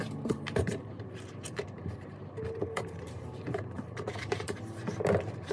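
Hands handling a clear PVC binder cover and fitting it over a ring binder: scattered light clicks and taps of stiff plastic, the sharpest a little before the end.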